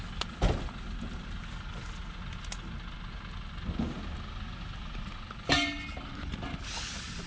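Diesel log truck engine running steadily, with a sharp knock about half a second in and a short horn toot about five and a half seconds in, followed by a brief hiss.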